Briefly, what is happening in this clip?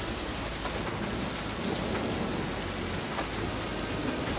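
Heavy rain pouring down during a thunderstorm, with rolls of thunder rumbling.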